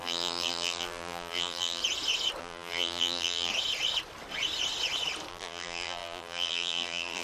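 Spinning reel sounding in about six short bursts of a second or so each, a fast high whirring chatter, as a hooked kasago (scorpionfish) is fought and reeled in.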